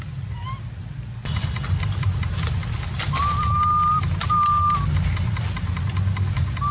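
High, thin whistle-like animal calls: one held for nearly a second, a shorter one right after, and a brief one later, over a steady low rumble.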